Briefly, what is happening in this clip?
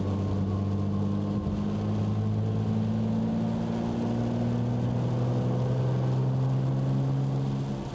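Nissan GT-R R35's twin-turbo V6 heard from inside the cabin while cruising in the rain: a steady engine drone whose pitch rises slowly.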